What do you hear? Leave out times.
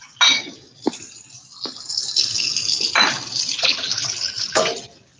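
Kitchen tap running into a sink as mustard greens are rinsed, with several sharp clinks and knocks of dishes.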